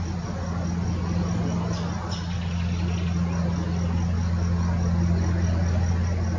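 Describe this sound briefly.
A cricket-like insect chirping in a rapid, even, high-pitched series, over a steady low hum.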